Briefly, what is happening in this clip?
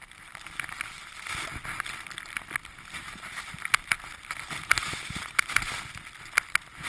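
Skis running through deep powder snow.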